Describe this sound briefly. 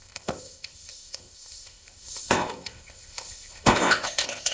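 Scattered metallic clicks and knocks from hands working on the split tractor.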